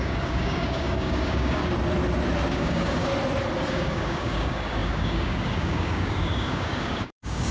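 Jet airliner passing low overhead on final approach: loud, steady engine noise with a whine that slides down in pitch as it goes by, over street traffic. The sound cuts out for a moment near the end.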